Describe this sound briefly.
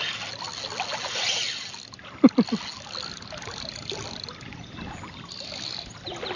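River water trickling and splashing around a wading angler, with irregular swishes.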